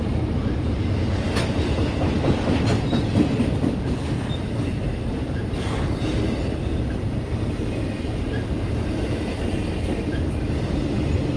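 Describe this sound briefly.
A train passing close by, its wheels running on the rails in a steady loud rumble with occasional clicks.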